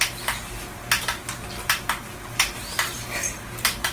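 Cats licking a paste treat from a tube, an irregular run of faint short wet clicks, several a second, over a low steady hum.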